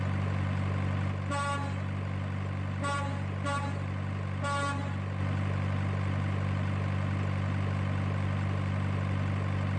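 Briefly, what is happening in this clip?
Truck engine running with a steady low drone, with short pitched horn toots in four bursts of several toots each spread through the stretch.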